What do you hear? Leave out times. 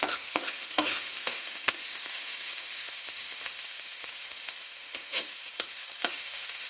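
Chopped onion, green chilli and capsicum sizzling in oil in an iron kadhai, stirred with a metal spatula that scrapes and clicks against the pan.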